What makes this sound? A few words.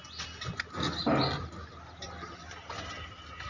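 bird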